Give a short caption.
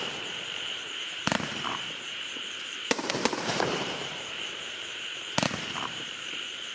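A 500-gram, 27-shot consumer firework cake firing shot after shot.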